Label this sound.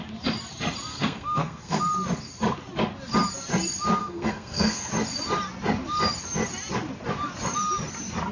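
steam locomotive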